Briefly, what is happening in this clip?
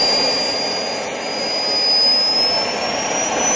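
Wren 54 Mk 3 model turbojet starting up.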